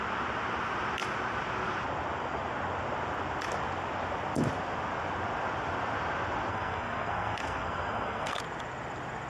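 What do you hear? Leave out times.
Fastpitch softball bat hitting softballs off a tee and from soft toss.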